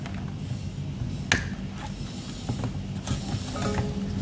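Plastic clicks and rattles from an Audi A4 B8 wing-mirror assembly being handled and unclipped while its turn-signal wiring is freed: one sharp click about one and a half seconds in, and lighter ticks near the end.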